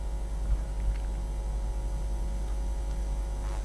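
Steady low electrical mains hum on the recording, with a couple of faint clicks about a second in.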